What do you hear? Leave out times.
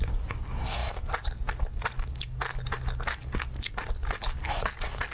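Close-miked eating: biting and chewing spicy grilled meat and skewered food, with many wet crackles and crunches one after another over a low steady hum.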